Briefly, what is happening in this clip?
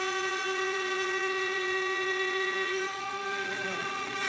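High-speed router spindle of a CNC cutting plotter milling an acrylic sheet: a steady high-pitched whine with a ladder of overtones.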